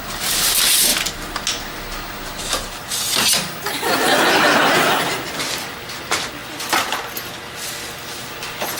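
Studio audience laughing, swelling about three and a half seconds in, with a few sharp clicks and knocks from things being handled.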